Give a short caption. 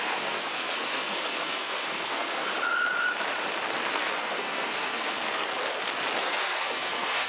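1980 Ford Fiesta SuperSport driven hard around a race circuit, heard from a camera mounted low outside the car: a steady rush of wind and road noise over the engine.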